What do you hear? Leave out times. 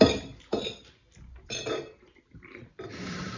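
A metal fork clinking and scraping against a ceramic dinner plate during a meal: a string of short, sharp clicks at an uneven pace.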